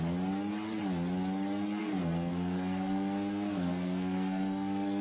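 Yamaha sport motorcycle engine running at high revs near top speed. Its pitch climbs over the first second, then holds high and nearly steady, with a few brief dips.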